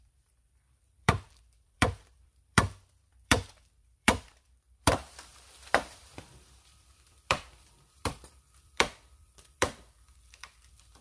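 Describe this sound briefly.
Machete chopping at the base of a standing bamboo culm.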